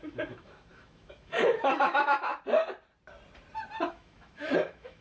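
A woman laughing in several short bursts, the loudest a pulsing run of laughter about one and a half seconds in.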